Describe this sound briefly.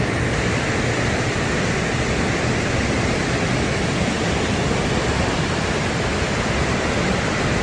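Steady rushing of the fast current in the Caney Fork tailwater below a hydroelectric dam.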